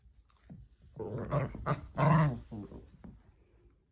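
Small dog growling in play as she chases her tail: two growls, about a second in and again about two seconds in.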